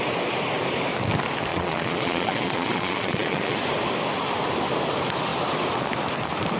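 Fast-flowing stream water rushing and churning in whitewater, a steady loud rush with no breaks.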